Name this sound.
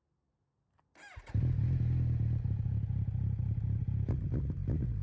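motorcycle exhaust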